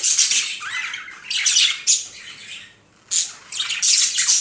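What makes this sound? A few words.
budgerigar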